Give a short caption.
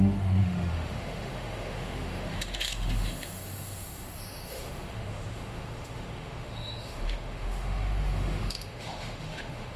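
Scattered sharp clicks and clinks of brush-cutter trimmer-head and metal-blade parts being taken apart and handled, over a steady low background rumble.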